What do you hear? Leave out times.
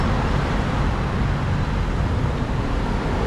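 Steady road traffic noise.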